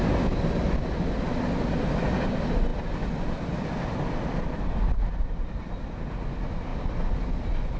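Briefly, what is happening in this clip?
Cars of a CSX freight train rolling past on the rails, a loud steady rumble of wheels on track.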